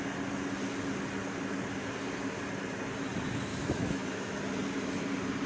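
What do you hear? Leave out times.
Steady low drone of a ship's running machinery, holding two low tones.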